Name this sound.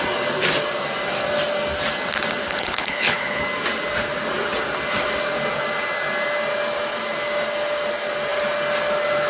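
clothes dryer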